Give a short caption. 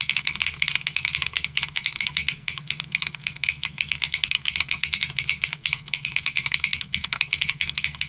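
Steady fast typing on a Cannonkeys Practice65 V2 mechanical keyboard fitted with hand-lubed JWK Splash Bros linear switches: a dense run of short clacks, broken by a few brief pauses.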